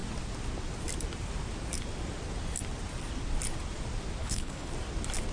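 Fishing line snapping as a spinning rod is jerked in a steady rhythm during a tenya jerk-and-wind retrieve. There are six short, crisp snaps, a little under a second apart.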